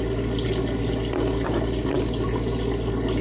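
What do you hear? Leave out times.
Steady rushing background noise with a low hum, broken now and then by sharp clicks and light rustles of small plastic parts and packaging being handled, in a few clusters.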